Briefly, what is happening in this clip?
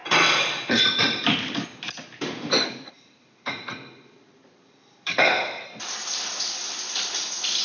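Dishes and cutlery clattering and clinking as they are cleared away and set into a dishwasher rack.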